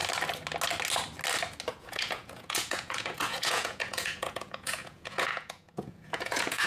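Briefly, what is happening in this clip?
Clear plastic toy packaging crinkling in irregular bursts as hands pull it apart and work small figures out of it.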